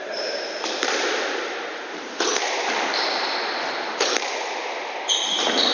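Squash rally on a reverberant court: the ball cracks off racket and wall three times, about a second and a half apart, with short high squeaks of court shoes on the wooden floor in between.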